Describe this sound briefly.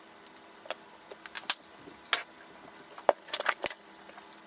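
Kitchen clatter while making a coffee: scattered clinks and knocks of cups, utensils and counter.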